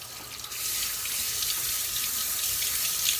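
Kitchen tap running over boiled leaves in a plastic colander and splashing into a stainless steel sink, a steady rush of water that grows louder about half a second in.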